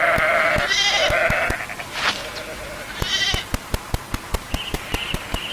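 Sheep and lambs bleating, several calls back and forth, some long and some short and high-pitched: the contact calls between ewe and lamb. In the second half a run of sharp ticks, about four a second, comes in under the calls.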